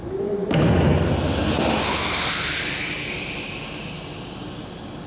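Heavy stainless-steel containment door swinging shut with a loud thud about a second in and a smaller click a second later. A hiss of air follows and fades over a few seconds as the door seals.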